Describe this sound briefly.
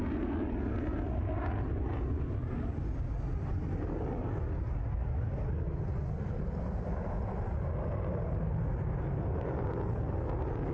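F/A-18E Super Hornet's two General Electric F414 turbofans at high power with afterburners lit: a loud, steady jet roar with a deep rumble.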